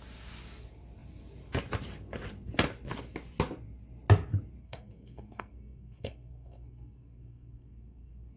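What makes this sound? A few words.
frying pan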